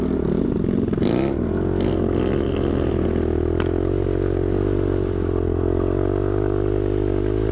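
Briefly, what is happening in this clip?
Kawasaki KLX 110L pit bike's small four-stroke single-cylinder engine running under way, its pitch repeatedly rising and dropping as the throttle is opened and eased off.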